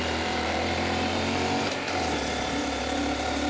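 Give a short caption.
Honda Monkey 125's small single-cylinder four-stroke engine running under load, heard from the rider's seat. Its pitch falls and rises with the throttle.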